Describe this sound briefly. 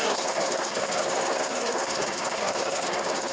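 Live-steam model of a Southern Pacific F-4 2-10-2 goods locomotive running under steam, a fast, steady chuffing mixed with steam hiss.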